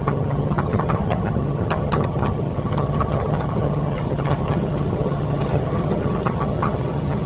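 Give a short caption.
Miniature ride-on train running along its track: a steady engine hum with irregular clicks and clacks from the wheels on the rails.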